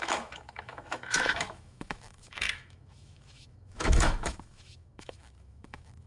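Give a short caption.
A door being handled and opened: a quick run of clicks and knocks from the latch and handle.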